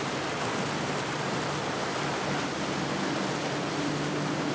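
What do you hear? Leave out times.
Outboard-powered sport boats running at speed through choppy water: a steady multi-engine outboard hum over rushing water and hull spray.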